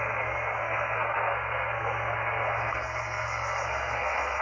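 HF amateur radio transceiver's speaker hissing with band noise while receiving on the 20-meter band between transmissions. The static is held within a narrow voice passband and has a low hum under it.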